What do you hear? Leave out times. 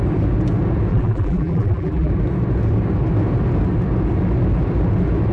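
Steady low road rumble inside a moving car's cabin.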